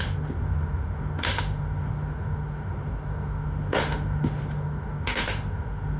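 Plastic makruk (Thai chess) pieces clacking as they are moved and set down on the board: four sharp clacks several seconds apart, the last one doubled.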